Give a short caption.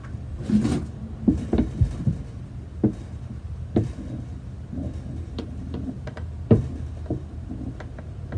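Bench-mounted hand lever shear working thin copper sheet: scattered short clicks and clunks of the sheet and the blade.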